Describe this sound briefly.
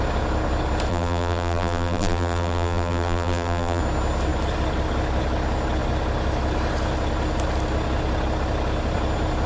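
Semi truck's diesel engine idling steadily: a continuous low hum.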